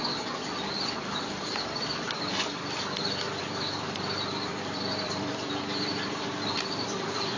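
Insects chirping in a steady, pulsing, high-pitched chorus, with a few light clicks and scratches from kittens' claws on the cat trees.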